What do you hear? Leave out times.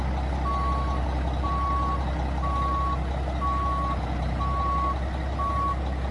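Diesel engine of a 1999 Mack dump truck running.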